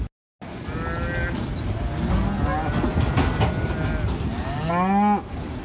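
Black beef cattle mooing: several calls, the loudest a long one about four and a half seconds in that rises in pitch, as the cows and calves call to find each other.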